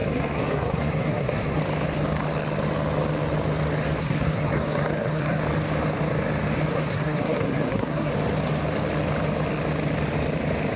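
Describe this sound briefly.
Several helicopters flying low, their rotors and engines running in a loud, steady drone.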